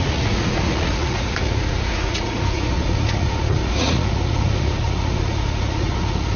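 An engine idling steadily, its low hum growing louder about two and a half seconds in, with a few faint clicks over it.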